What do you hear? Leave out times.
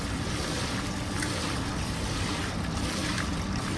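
Wind buffeting the microphone over a steady low hum, with a few faint ticks.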